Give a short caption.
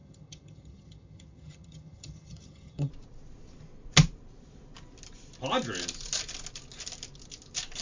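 Crinkling and tearing of plastic card wrapping as trading cards are unpacked by hand. A few sharp clicks come first.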